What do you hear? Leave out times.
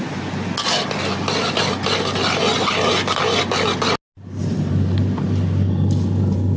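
Thick brown sauce sizzling and bubbling in a pan.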